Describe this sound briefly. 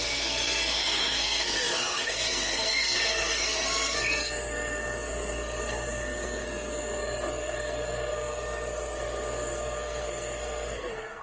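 Mini benchtop table saw switched on and running with a steady motor whine.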